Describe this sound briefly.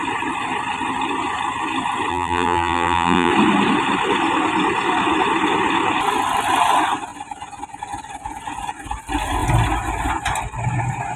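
Mitsubishi Canter dump truck's diesel engine running steadily.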